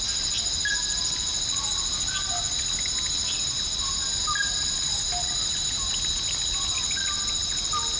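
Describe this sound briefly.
Night-time forest insect chorus: a steady, high, layered trilling of crickets, with many short chirping calls from other animals scattered through it and an occasional faint tick.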